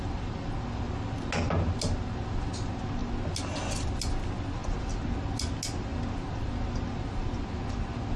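Metal kitchen tongs clicking against a stainless steel colander while lifting pasta out of it. The clicks are light and sparse, about eight of them at irregular intervals.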